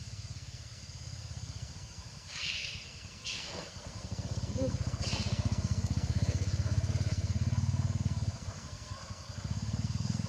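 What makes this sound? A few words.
engine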